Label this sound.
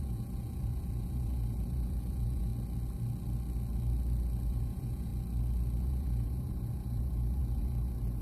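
hot air station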